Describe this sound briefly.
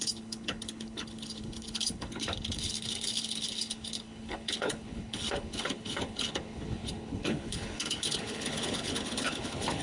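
Steel rack parts and hand tools clanking and knocking in a pickup's metal bed as the rack is fitted and bolted down: irregular sharp metal clicks and knocks throughout.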